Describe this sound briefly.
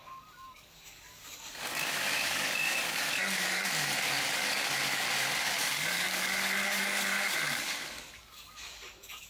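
Electric countertop blender grinding a chopped chili-and-herb paste in a small jar, with a couple of light clicks as the jar is seated on the base.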